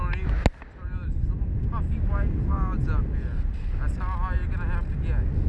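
Wind rushing and buffeting over a GoPro microphone on a paraglider in flight, a heavy, steady low rumble, with faint wavering voices heard through it. A sharp click about a second in is followed by a brief drop in the rumble.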